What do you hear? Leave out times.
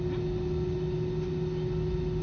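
Cabin noise of an Airbus A320-214 taxiing.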